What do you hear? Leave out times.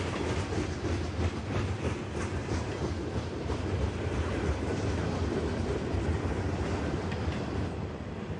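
CN freight train cars (tank cars, covered hoppers, a coil car) rolling past close by: a steady rumble of steel wheels on rail, with a quick run of wheel clicks over the rail joints.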